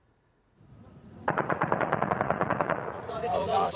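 Automatic gunfire: a rapid, sustained string of shots starting about one and a half seconds in. Near the end, men shout over more shots that someone is wounded.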